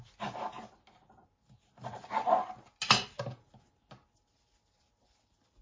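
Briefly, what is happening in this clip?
Bread dough being kneaded, cut into portions with a knife and shaped on a floured wooden table: irregular rubbing, pressing and pushing of the dough, with a few sharp knocks of the blade against the wood.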